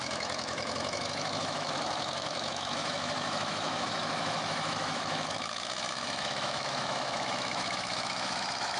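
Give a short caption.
Allis-Chalmers D17 tractor engine running steadily as the tractor drives about with its front loader.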